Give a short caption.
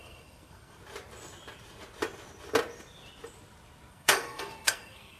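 A string of about six sharp clicks and clinks.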